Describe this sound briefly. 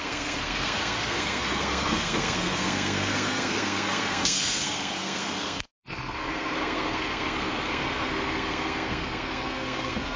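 Autocar Xpeditor garbage truck's engine running steadily while its hydraulic side arm works the carts, with several loud bangs as carts are handled and dumped.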